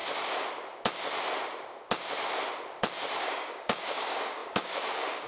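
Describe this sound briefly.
Sig Sauer P938 Nightmare 9mm pistol firing hot Buffalo Bore 95-grain +P rounds.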